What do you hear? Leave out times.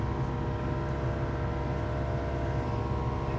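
Kitchen exhaust fan running loudly, a steady rushing drone with a hum.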